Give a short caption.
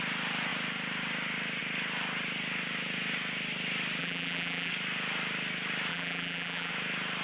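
Pressure washer running with a steady hum while its high-pressure jet hisses onto a seatbelt strap and the concrete beneath it, blasting black mould out of the webbing.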